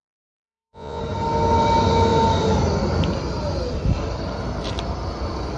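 PowerBully 18T tracked carrier running, its Cummins QSB diesel engine and drive giving a low rumble with a steady whine over it that slides down in pitch about two and a half to three and a half seconds in. The sound starts suddenly about half a second in, with a few faint clicks later on.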